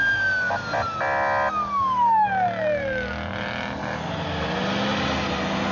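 A high whine from an off-road vehicle working in deep snow holds steady, then slides down in pitch over a couple of seconds as the revs drop. A short honk-like blast sounds about one and a half seconds in, with the engine running underneath throughout.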